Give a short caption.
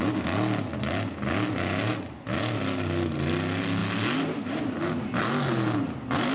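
Mega mud truck's engine revving hard again and again, its pitch rising and falling, while its huge tyres spin and sling mud.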